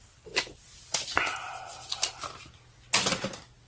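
An eyeshadow palette being taken out of its packaging by hand: a few scattered, faint crinkles, scrapes and taps, the loudest just after three seconds in.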